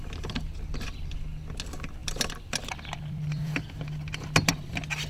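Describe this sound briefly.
Hard plastic kayak accessories, cup holders and track mount bases, clicking and knocking as they are handled and fitted onto a mounting track, in irregular sharp taps. A steady low hum runs underneath.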